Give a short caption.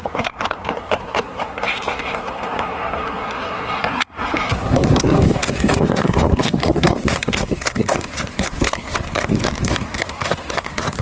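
Rapid, continuous clicking of a screwdriver turning the screws of a plastic engine air filter housing.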